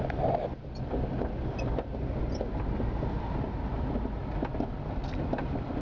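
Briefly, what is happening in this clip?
A 4x4 driving over a rough farm track, heard from inside the cab: a continuous low engine and tyre rumble with many small rattles and knocks.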